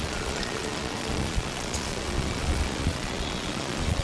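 Steady outdoor hiss with an irregular low rumble, like wind on the microphone, and a faint bird call near the end.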